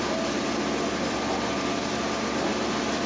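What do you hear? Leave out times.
Steady drone of heavy machinery with a thin high whine.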